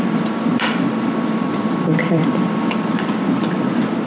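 Tarot cards handled and shuffled in the hands: one sharp card snap about a second in, then a few faint clicks of the cards.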